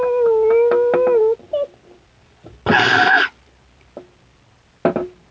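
A child's voice holding one steady moaning note for about two seconds, then a short loud rasping noise about two and a half seconds in, and two faint taps near the end.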